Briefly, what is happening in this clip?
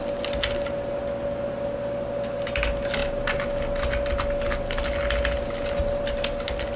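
Computer keyboard keys clicking: a few scattered taps.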